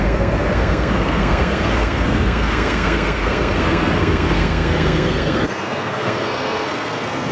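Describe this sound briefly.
Road traffic: cars, trucks and motorcycles passing on a highway.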